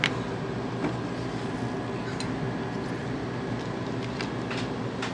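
Steady mechanical hum of a small kitchen's running machinery, with a few light clicks and taps scattered through it.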